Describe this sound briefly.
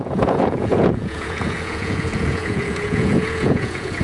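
A four-wheel-drive vehicle's engine idling steadily.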